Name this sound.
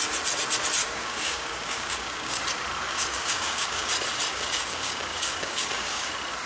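paintbrush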